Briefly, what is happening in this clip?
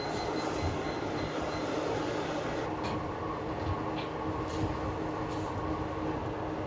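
Conveyor pizza oven running: a steady mechanical drone from its fans and moving wire-mesh belt, with a low hum. A few light clicks sound through it.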